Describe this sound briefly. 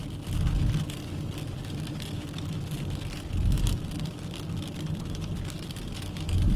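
Steady road and engine noise of a Dacia Duster 1.3 TCe 4x4 driving along.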